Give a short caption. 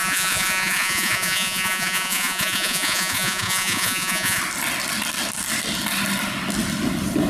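Audience applauding in a school hall.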